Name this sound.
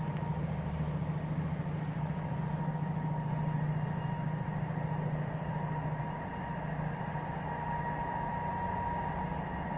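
engine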